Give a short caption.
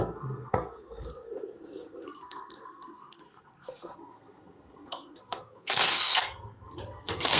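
Cordless power driver run in three short bursts, with a steady high whine, undoing the tappet cover bolts on a Honda Hornet's air-cooled single-cylinder engine ahead of a valve clearance adjustment.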